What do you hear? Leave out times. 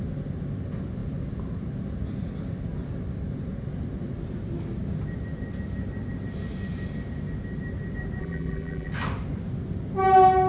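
HCMT electric train standing at the platform with a steady low rumble from its on-board equipment.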